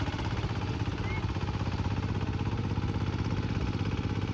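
Single-cylinder diesel of a Kubota ZT155 walking tractor chugging loudly and steadily with a rapid, even beat. It is working under load, hauling a sand-laden trailer through mud.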